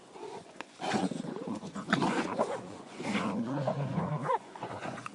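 A West Highland white terrier and a Black Russian terrier play-fighting, growling in irregular bursts that are busiest through the middle.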